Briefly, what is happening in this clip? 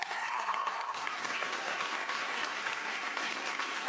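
Audience applauding steadily, a dense patter of many hands clapping for dancers taking their bow.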